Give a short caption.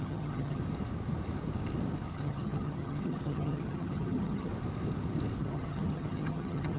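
Steady wind noise on a handlebar-mounted GoPro Hero 2's microphone as a bicycle rides along a wet path, mixed with the bike's rolling and road noise. It rises and falls a little but never stops.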